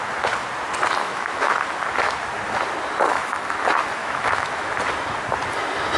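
Footsteps of a person walking at an even pace on a gravel and dirt path, about two steps a second.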